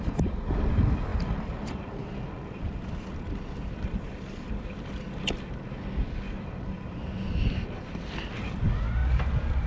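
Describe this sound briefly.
Wind buffeting the microphone while riding a bike, a steady low rumble with a few sharp clicks.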